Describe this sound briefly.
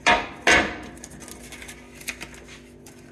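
A ceramic-coated cast aluminum griddle clunks against the gas stove's grates as it is set down across the burners.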